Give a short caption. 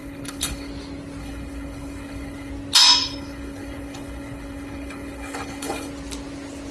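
Light clicks and taps of hands working low-voltage wires and plastic wire nuts.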